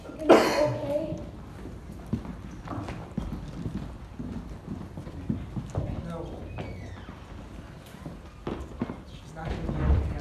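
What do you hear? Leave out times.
People's voices in a large, echoing room.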